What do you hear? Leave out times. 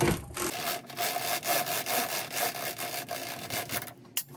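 A zebra (striped dual-layer) roller blind being raised and rolling up.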